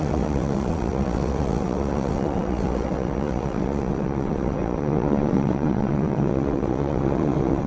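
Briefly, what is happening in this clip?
Cleveland RTA Green Line light-rail car running along the track, heard from inside the car: a steady low rumble of wheels and running gear, with scattered clicks and knocks from the rails.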